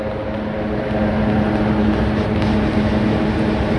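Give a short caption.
Steady machine hum with a constant low tone, holding even throughout.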